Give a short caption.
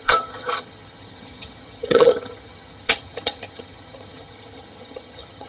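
Metal tools clinking.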